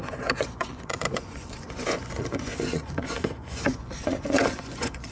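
Plastic seat-belt trim piece and belt webbing being handled and slid into place, giving scattered sharp clicks and short scrapes of plastic against the car's carpet and metal.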